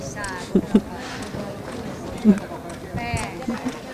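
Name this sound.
footsteps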